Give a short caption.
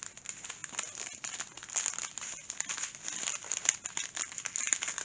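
Strip of small clear plastic zip-lock bags of diamond-painting round drills crinkling and crackling as it is handled.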